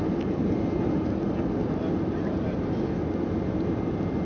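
Steady cabin noise of an Airbus A320 in flight, heard from a seat over the wing: the jet engines and rushing airflow make an even drone, with a faint high whine held underneath.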